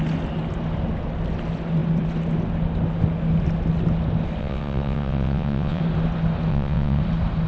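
A party fishing boat's engine running as the boat heads out through the inlet: a low, steady drone over a faint background rush.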